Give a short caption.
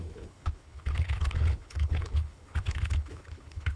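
Typing on a computer keyboard: irregular runs of keystrokes with short pauses between them, each key giving a click over a dull low thud.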